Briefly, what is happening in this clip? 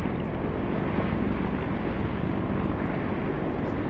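MV-22 Osprey tiltrotors and CH-53 heavy-lift helicopters flying past low, their rotors and turbine engines making a steady, loud drone.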